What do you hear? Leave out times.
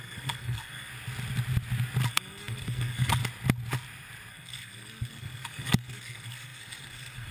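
2008 Ski-Doo Summit 800 two-stroke snowmobile engine running under changing throttle, its pitch rising and falling again and again while riding through deep powder.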